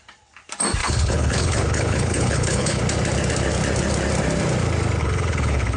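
1968 Eaton Viking snowmobile's two-stroke engine firing up about a second in and roaring loud and steady for about five seconds, starting to die away at the very end. It is running only on a little mixed gas put into it, with no steady fuel supply from its seized carburetor.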